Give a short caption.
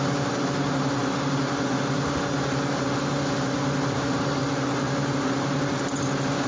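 Atlas Copco GA160 rotary screw air compressor running with a steady machine hum.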